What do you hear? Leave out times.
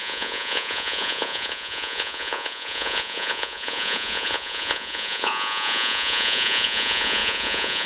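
Raw meat pieces on the bone dropped into hot oil in an aluminium pot, sizzling as they fry.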